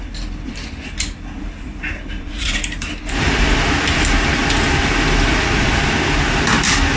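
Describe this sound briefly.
Vegetable peeler scraping the skin off small potatoes over a wooden cutting board: faint scrapes and light clicks.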